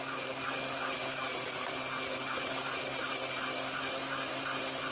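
Circular knitting machine being driven round by a battery-powered screwdriver: a steady motor hum under an even, rapid clatter of the needles, with one sharp click about one and a half seconds in.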